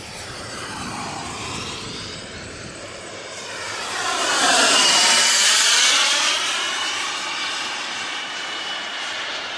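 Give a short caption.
Model A-4 Skyhawk jet flying past overhead with a high-pitched engine whine.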